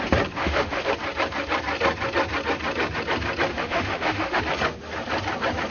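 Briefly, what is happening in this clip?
Sheets of handmade paper being smoothed by hand onto a wooden drying board: a run of quick, repeated rubbing strokes of hands over paper and wood.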